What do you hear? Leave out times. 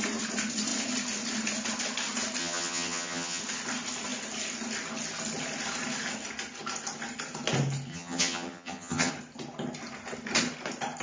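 Water poured from bottles into a plastic bucket, diluting primer.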